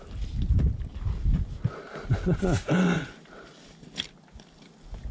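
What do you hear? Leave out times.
Boots scuffing and knocking on wet rock during a scramble, with irregular low rumbles.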